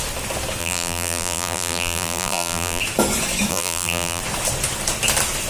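Hands mixing and kneading finger millet (nachni) flour with water in a steel plate: soft rubbing and patting with scattered clinks and knocks against the steel, the loudest about two and a half seconds in.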